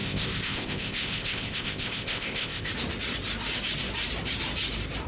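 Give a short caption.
Hand brush scrubbing the lower panel of a metal gate in quick back-and-forth strokes.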